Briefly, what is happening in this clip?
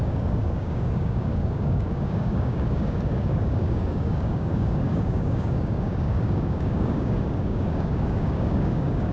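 Steady low rumble of a moving car's engine and tyres on the road, heard from inside the car.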